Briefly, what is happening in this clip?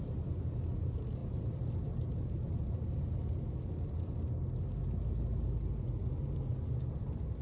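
Steady in-cabin road noise of a car driving on rain-wet pavement: a low rumble of engine and tyres with a hiss of wet road over it.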